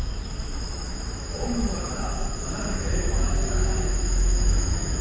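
Station platform ambience: a steady low rumble that swells about three to four seconds in, two steady high-pitched tones, and a faint murmur of voices.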